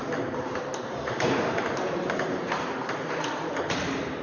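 Table tennis balls clicking on tables and paddles: short, sharp, irregularly spaced ticks over a steady hall hum.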